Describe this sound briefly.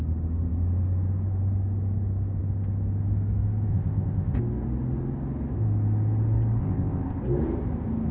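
Porsche 911 GT3 RS (991.2) naturally aspirated 4.0-litre flat-six heard from inside the cabin on an easy road drive, its note rising and dropping in pitch as the car accelerates, shifts and eases off, over tyre and road noise.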